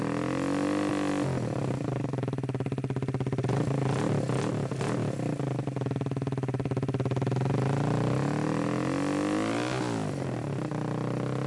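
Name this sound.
motorcycle exhaust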